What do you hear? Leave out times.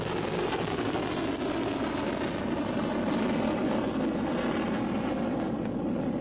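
Solid-fuel rocket motor of a Polaris test missile at lift-off from a flat launch pad and in its climb.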